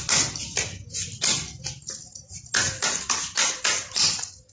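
Deck of playing cards being shuffled by hand, the cards snapping together at about three snaps half a second in two runs with a short pause between, stopping near the end.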